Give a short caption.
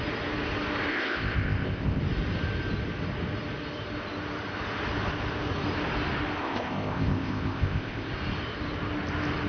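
An Airbus A319-133CJ's twin IAE V2500 turbofans on landing approach: a steady engine hiss with a constant hum.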